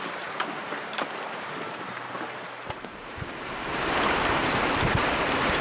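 Steady rush of a small rocky river, swelling about four seconds in as wind gusts buffet the microphone with low thumps.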